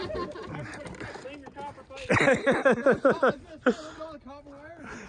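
Men's voices in the background, with a loud run of laughter about two and a half seconds in.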